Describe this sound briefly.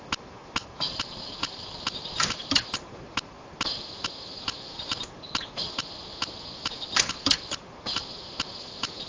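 Orion pulsed-arc micro TIG dental welder firing a run of sharp snapping weld pulses against a metal dental bridge, made to warp the bridge and take out its rock. The clicks come irregularly with a high whine on and off through most of the run.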